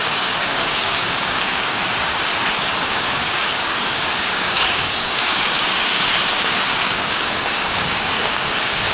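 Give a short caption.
Steady, even outdoor hiss with no clear source, broken by a few faint ticks.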